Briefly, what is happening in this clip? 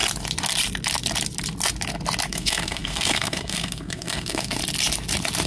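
Foil trading-card pack being torn open by hand, its wrapper crinkling and crackling irregularly throughout.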